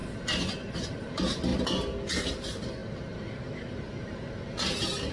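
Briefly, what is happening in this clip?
Metal wok ladle scraping and clinking against a steel wok while stir-fried mushrooms are scooped out into a ceramic dish.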